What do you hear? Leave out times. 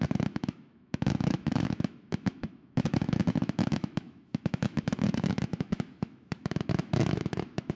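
Daytime aerial fireworks bursting in dense volleys of rapid bangs and crackles.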